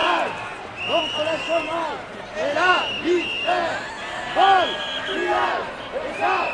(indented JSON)
{
  "title": "Pl. Bellecour, Lyon, France - Lyon 1995",
  "date": "1995-11-24 10:00:00",
  "description": "Lyon 1995 - Manifestations contre le plan \"Juppé\" - réforme des retraites et de la Sécurité Sociale\nLes grèves de 1995 en France contre le plan Juppé de 1995 furent à leur époque les plus importantes depuis celles de Mai 682. Le nombre moyen annuel de jours de grève en 1995 a été six fois supérieur à celui de la période 1982-19943. Du 24 novembre au 15 décembre, des grèves d'ampleur ont eu lieu dans la fonction publique et le secteur privé contre le « plan Juppé » sur les retraites et la Sécurité sociale. Le mouvement social de l'automne 1995, souvent réduit à la grève des transports publics, très visible et fortement médiatisée, a concerné également les grandes administrations (La Poste, France Télécom, EDF-GDF, Éducation nationale, secteur de la santé, administration des finances, ...).",
  "latitude": "45.76",
  "longitude": "4.83",
  "altitude": "172",
  "timezone": "Europe/Paris"
}